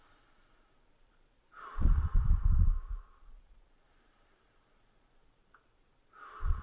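A man's slow, deep breaths, twice: a quiet inhale, then a loud exhale of about a second, about one and a half seconds in and again near the end, the breath blowing on the microphone as a rumble.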